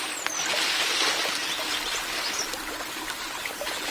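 Small bush stream flowing steadily: a soft, even rush of water. A faint, high, falling whistle sounds near the start.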